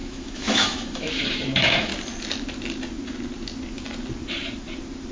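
A metal whisk clinks twice against a glass bowl, about a second apart, while a zip-top plastic bag crinkles as it is pulled open.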